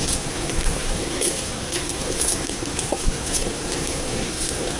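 Light, irregular clicking and clinking, several short sharp ticks a second, over a faint low background rumble.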